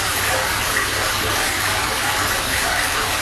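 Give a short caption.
Steady rush of water from an aquarium filter, with a low hum underneath.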